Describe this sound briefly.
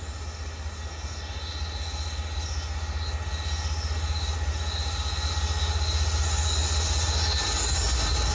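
Norfolk Southern train 126 approaching and passing.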